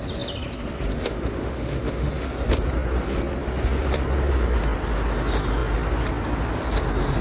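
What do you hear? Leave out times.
Songbirds chirping in short phrases over a steady low rumble.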